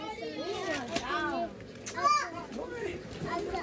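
Young children talking and calling out over each other in unclear words, with one louder call a little after halfway.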